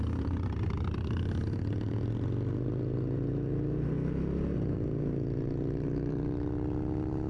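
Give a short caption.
Harley-Davidson Street Bob's V-twin engine pulling away from a stop.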